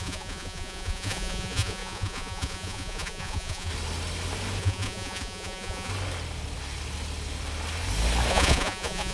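Lifted Jeep Grand Cherokee's engine running at low revs as it crawls slowly over rock ledges, a steady low rumble. A louder surge comes about seven and a half seconds in.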